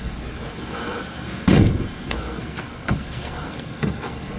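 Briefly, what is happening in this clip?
Cordless drill running in two bursts.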